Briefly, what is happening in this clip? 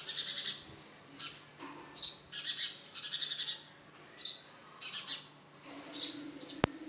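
House sparrow chirping.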